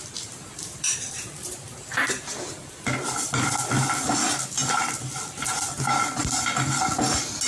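Slotted spatula stirring almonds, cashews and white sesame seeds around a nonstick frying pan: scraping strokes with the nuts clattering against the pan. There are a few separate strokes at first, then steadier stirring from about three seconds in.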